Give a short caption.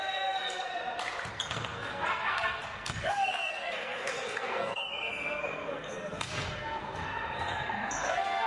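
Indoor volleyball play echoing in a large gym: players' voices and calls, repeated sharp hits of the ball, and short high squeaks of sneakers on the hardwood floor.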